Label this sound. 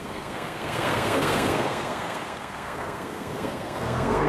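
ocean waves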